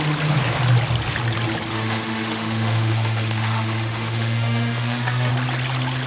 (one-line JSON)
{"title": "wülfrath, oberdüssler weg, düsselbach", "date": "2008-06-24 22:58:00", "description": "frühjahr 07 nachmittags - fluss der noch kleinen düssel unter autobahnbrücke nahe strasse\nSpring 2007 in the late afternoon. The peaceful gurgling of a small river appearing under a long highway bridge nearbye a street\nproject - :resonanzenen - neanderland soundmap nrw - sound in public spaces - in & outdoor nearfield recordings", "latitude": "51.28", "longitude": "7.08", "altitude": "178", "timezone": "Europe/Berlin"}